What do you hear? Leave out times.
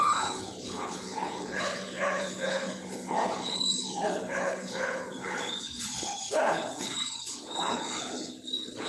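Small long-haired terrier-type dog barking and yipping again and again in short, high calls.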